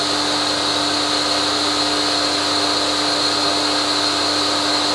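Bosch EasyAquatak 120 pressure washer running steadily, a constant electric hum with a high whine over it, as its pump sucks water up the suction hose to prime itself; until it is full it runs on like this and only a trickle comes from the gun, and it switches itself off once full.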